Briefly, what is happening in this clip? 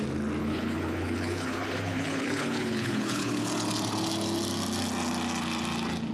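Several vintage modified race car engines running at speed on a short oval during practice, a steady loud racket whose pitch rises and falls over and over as the cars lap past.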